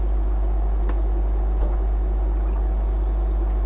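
Steady trickling and bubbling of aquarium water over a constant low hum, with a couple of faint clicks.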